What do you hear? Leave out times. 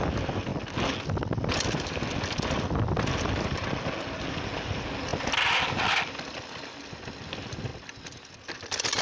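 Mountain bike riding fast downhill over dirt, pavement and cobbles: wind buffeting the chest-mounted camera's microphone, mixed with tyre rumble and the bike clattering over bumps.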